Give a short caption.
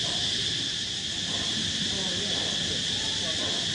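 Loud, steady, high-pitched chorus of tropical jungle insects at dusk, a continuous drone with no letup. A stereo plays faintly underneath for most of it.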